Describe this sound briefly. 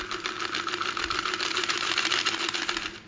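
Shaken amaretto sour being double-strained from the cocktail shaker through a fine-mesh strainer into the glass: a rapid, fine rattling and ticking that grows a little louder.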